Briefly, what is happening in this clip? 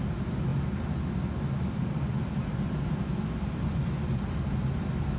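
Steady low rumble of outdoor background noise, even throughout, with no distinct events.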